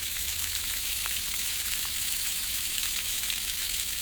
dresden, hauptstraße, modern floor fountain
modern floor fountain, with intervall synchronisted water pumps. single fountains in a sqaure move slowly up and down
soundmap d: social ambiences/ listen to the people - in & outdoor nearfield recordings